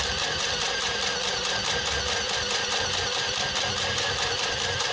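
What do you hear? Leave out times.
Mini electric sewing machine running steadily.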